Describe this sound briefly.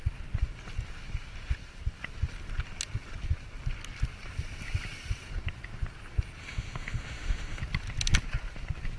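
Mountain bike rolling fast over a bumpy dirt trail, heard close on the rider: a constant low rumble and wind buffeting on the microphone, with a few sharp rattles from the bike over bumps.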